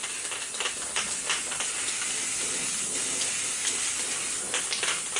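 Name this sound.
spray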